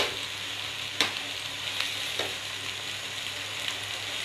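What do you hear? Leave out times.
Chopped tomatoes, onions, ginger and garlic sizzling in hot oil in a metal karahi, with a steady frying hiss. A metal slotted spoon stirring the mix scrapes and knocks against the pan several times.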